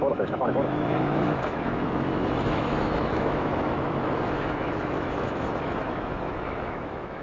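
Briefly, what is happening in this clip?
2007 Triumph America's 865cc parallel-twin engine heard from the rider's helmet while riding through town, rising and falling in pitch as the bike speeds up and slows.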